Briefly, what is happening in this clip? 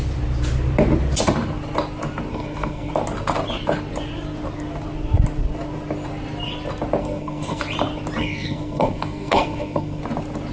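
Small clicks, taps and knocks of a screwdriver and a 3D-printed plastic bracket being screwed down onto a board.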